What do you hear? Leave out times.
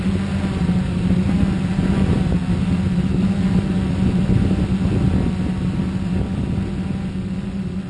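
Multirotor camera drone's propellers running.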